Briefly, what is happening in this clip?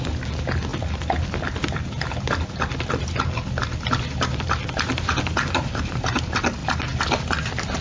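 Newborn puppies suckling at their mother.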